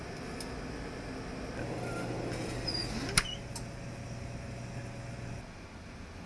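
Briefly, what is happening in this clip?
Steady hum of laboratory equipment.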